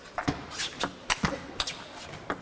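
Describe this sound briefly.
Table tennis rally: the ball clicking sharply and irregularly off the bats and the table, an attacker's hits against a chopping defender's returns, with players' shoes shuffling on the court between strokes.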